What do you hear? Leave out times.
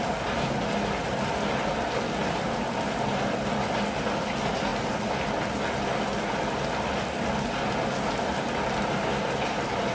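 Steady, unbroken rain falling on a campervan's roof and windows, heard from inside the van as an even patter with a low rumble beneath it.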